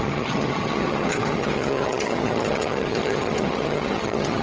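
Nut driver turning the screw of the hose clamp that holds a copper-wire tree's trunk, giving a few sharp metallic clicks over a steady hiss.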